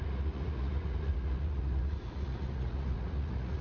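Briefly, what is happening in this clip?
Airbus A380 cabin noise heard from inside: a rushing hiss.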